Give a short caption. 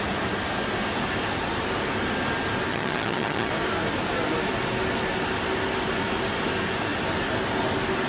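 Steady rush of cooling fans and air conditioning around telecom equipment racks, with a faint steady whine running through it.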